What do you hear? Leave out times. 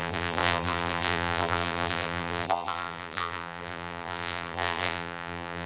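Paper and cardboard packaging rustling and crinkling as a small boxed CPU water block is unpacked by hand, with scattered clicks and handling knocks over a steady low hum.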